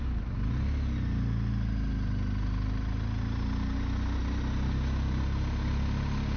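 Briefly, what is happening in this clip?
BMW R 1250 GS Adventure's boxer-twin engine running steadily while riding.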